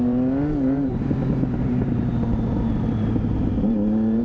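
Triumph 675 three-cylinder motorcycle engine with an aftermarket exhaust, heard from the bike while riding. The pitch drops sharply at a gearshift right at the start, climbs again and falls back after about a second, then settles into a steady note near the end.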